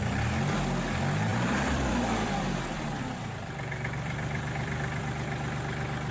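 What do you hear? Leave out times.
The diesel engine of a 2007 Kubota L3430 hydrostatic compact tractor loader backhoe runs steadily while the tractor drives.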